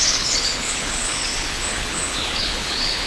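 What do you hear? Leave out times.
Small birds chirping and trilling, many short calls in quick succession from several birds, over a steady faint hiss of outdoor background noise.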